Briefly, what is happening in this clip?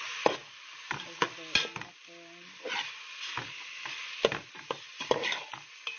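Slotted metal spoon scraping and clattering against a metal pot while stirring chicken pieces with tomato paste and spices, over a steady sizzle of frying.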